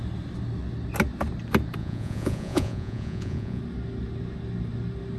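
Cabin of a 2023 Genesis G90: a quick run of sharp clicks, like controls being pressed, then an electric motor starts with a steady whine about two and a half seconds in, typical of a power window or seat motor.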